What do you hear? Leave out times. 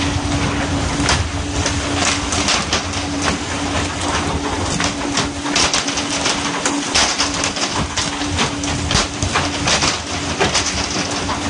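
Fish thudding and slapping onto the deck at irregular intervals as pole-and-line fishermen swing them aboard, with the crack and rattle of poles, over a steady engine hum and the hiss of water spray.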